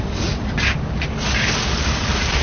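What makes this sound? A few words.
hose spray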